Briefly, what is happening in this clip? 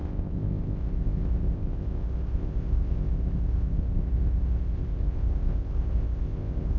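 Loud, steady low rumbling drone, like engine or wind noise.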